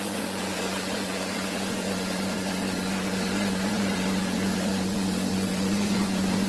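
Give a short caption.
DTF powder shaker and dryer unit running.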